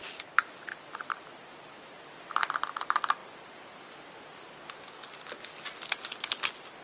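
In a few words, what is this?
foil wrapper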